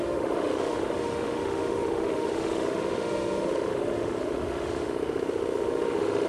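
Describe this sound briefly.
Sendaren kite hummer of the gerr type, its tuned plastic mika ribbon vibrating in the wind on a kite flying high: a loud, steady buzzing drone whose pitch wavers a little.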